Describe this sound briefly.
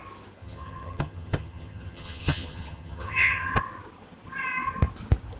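Kittens mewing: about half a dozen short, high mews, with sharp clicks and taps scattered in between.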